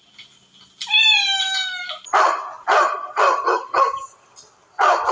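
A cat meowing: one drawn-out, slightly falling meow about a second in. It is followed by a run of short, harsh animal calls, about two a second, and one more near the end.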